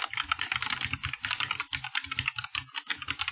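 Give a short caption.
Typing on a small mechanical keyboard fitted with unlubed Cherry MX Black linear switches.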